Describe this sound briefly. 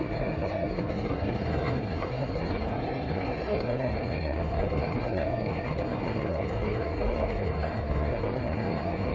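QR National LDP-class diesel-electric locomotives running past as light engines.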